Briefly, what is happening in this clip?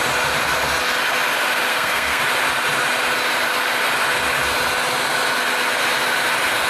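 Bosch electric heat gun running steadily, its fan blowing hot air with an even rushing hiss and a faint steady hum.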